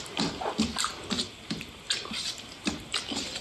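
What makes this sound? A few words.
chewing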